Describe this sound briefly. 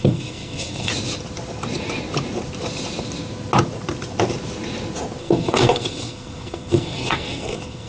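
Scattered light clicks and knocks of plastic parts being handled as the left inner housing half of a Makita DTM52 cordless multi-tool is lifted off during disassembly.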